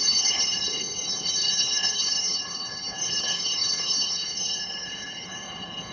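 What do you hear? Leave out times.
Altar bells rung at the elevation of the chalice.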